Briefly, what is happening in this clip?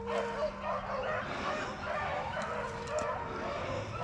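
A pack of beagles baying as they run a rabbit.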